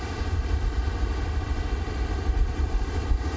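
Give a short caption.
Small fishing boat's engine running steadily: a low rumble with faint steady tones above it.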